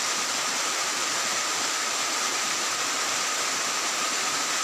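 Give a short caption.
Heavy rain falling steadily on tiled roofs: a dense, even hiss that does not let up.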